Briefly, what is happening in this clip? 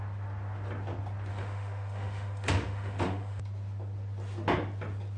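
Sharp plastic clicks as a MINI R53 headlight unit is pressed and seated into the front wing: four short clicks.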